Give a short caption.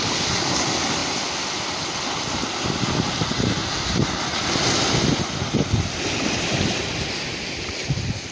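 Small sea waves breaking and washing on the shore, with wind buffeting the microphone in irregular gusts.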